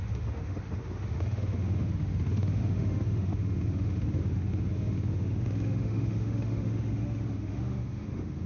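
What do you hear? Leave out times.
Can-Am Outlander ATV engine revving under heavy load while the quad is bogged down in deep mud.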